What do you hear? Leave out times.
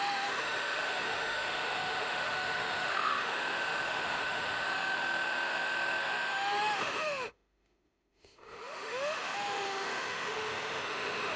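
Echo DCS-5000 56V battery chainsaw cutting through logs at full speed, a steady high electric whine of motor and chain.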